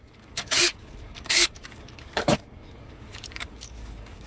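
A few short metallic scrapes and clinks of engine parts being handled as a valve cover comes off a Honda VFR800 V4 engine's cylinder head: three brief bursts about a second apart.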